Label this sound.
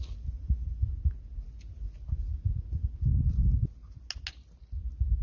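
clicker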